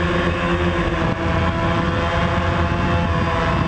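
DJI Phantom quadcopter's electric motors and propellers in flight, heard close up from the GoPro mounted on the drone: a loud, steady whine of several tones over propeller wash, the pitches shifting about a second in as the motor speeds change.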